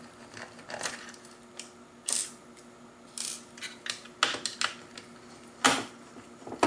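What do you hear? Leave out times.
Scattered small clicks and clinks of a screwdriver and screws as the screws holding a Roomba's bumper sensors are taken out and the plastic and metal parts are handled.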